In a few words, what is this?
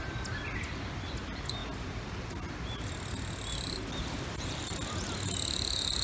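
crow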